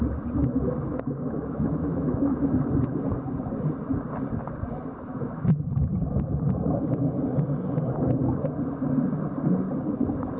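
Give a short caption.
Steady muffled underwater rumble of water noise heard through the housing of a camera moving along submerged net, with a few brief dips in level.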